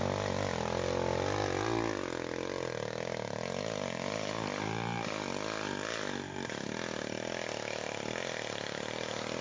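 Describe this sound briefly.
Dirt bike engines revving hard, their pitch rising and falling repeatedly as the throttle is worked on a muddy climb.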